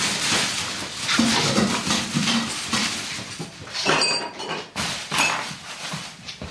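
Someone rummaging through a kitchen cupboard: packets and containers rustling, with dishes clinking and clattering, and a brief high squeak a little past halfway.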